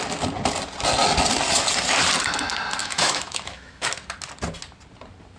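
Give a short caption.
Plastic bags of Lego Technic parts crinkling, the small plastic pieces inside clicking and rattling, as they are handled and taken out of a cardboard box.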